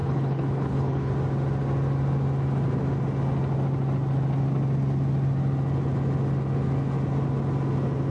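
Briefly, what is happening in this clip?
Cabin noise of a Robinson R44 helicopter in flight: the engine and rotor make a loud, steady low drone.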